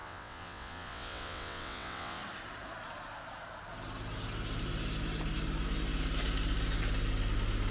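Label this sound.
engine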